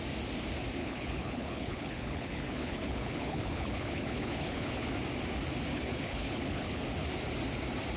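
Steady rumble of wind on the microphone mixed with ocean surf washing over the rocks.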